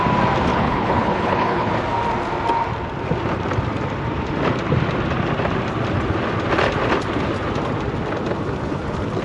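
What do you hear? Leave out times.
Wind buffeting the microphone while riding a moped: a steady rumbling rush with scattered sharp knocks.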